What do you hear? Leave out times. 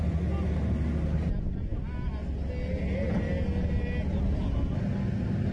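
An excavator's diesel engine running steadily close by, a constant low drone under indistinct voices.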